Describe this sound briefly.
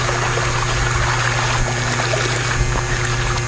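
Stream of water from a small DIY water pump's outlet tube splashing steadily onto brick and ground, over a steady low hum from the pump's small motor.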